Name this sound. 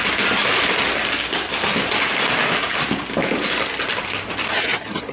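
wrapping paper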